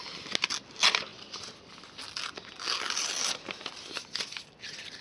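A sheet of paper being torn into slips and crumpled by hand: a run of sharp rips and crinkles, the longest stretch about two and a half seconds in.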